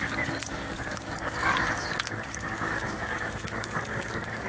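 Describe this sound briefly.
House crows and common mynas calling and chattering over one another while feeding, with a few short louder calls standing out and some sharp clicks.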